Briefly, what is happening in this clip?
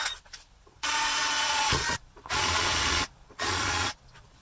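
Compact cordless drill with a twist bit run in four short bursts, drilling inside the steel socket of an old slick chisel.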